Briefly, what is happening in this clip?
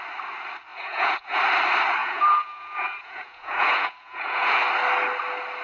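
Shortwave hiss and static from the speaker of an XHDATA D-219 portable radio tuned to the WWVH time signal on 15 MHz. The hiss swells and drops out in uneven surges with short gaps.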